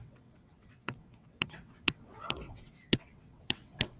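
Stylus tip clicking against a tablet touchscreen as letters are handwritten: about eight sharp, irregular taps, with a softer scratch of a pen stroke about halfway through.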